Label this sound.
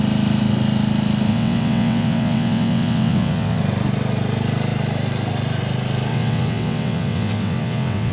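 lawn mower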